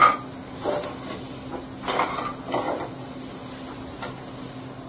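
Long steel ladle stirring sugar and water in an iron kadhai for sugar syrup, scraping against the pan a few times, over a faint steady hum.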